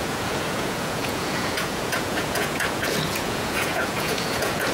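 Felt-tip marker writing on paper: faint, irregular short strokes and taps of the tip on the sheet, coming more often from about two seconds in.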